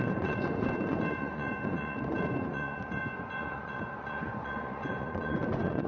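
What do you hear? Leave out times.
Freight train rolling past with a steady rumble, under a chord of high tones held steadily throughout from a locomotive horn.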